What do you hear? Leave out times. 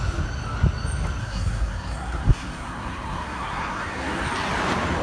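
Street traffic.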